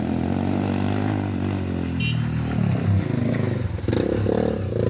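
Motorcycle engine running and revving, its pitch rising and falling, over the steady low drone of idling vehicle engines.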